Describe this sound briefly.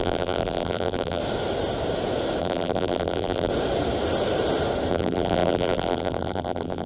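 Ocean surf washing around a rock ledge, mixed with wind buffeting the microphone: a steady rushing noise that jumps abruptly in level a few times.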